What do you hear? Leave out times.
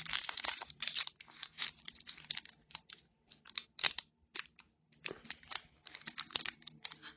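Foil wrapper of a Panini Mosaic football card pack being torn open and crinkled by hand.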